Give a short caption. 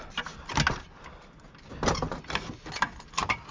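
Handling noise of a fiber-optic flat drop cable being worked and fed through a fitting.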